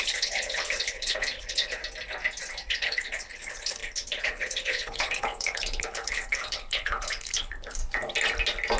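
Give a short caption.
Ladle pressing watermelon pulp through a metal strainer, juice squishing, dripping and splashing into a steel bowl below.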